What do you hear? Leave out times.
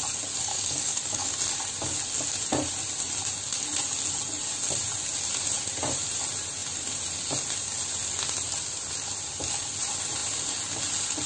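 Chopped onion and green bell pepper sizzling in hot oil in a nonstick pan as they are stirred with a silicone spatula. The steady sizzle carries a few soft clicks of the spatula against the pan.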